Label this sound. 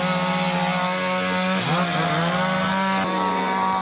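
chainsaw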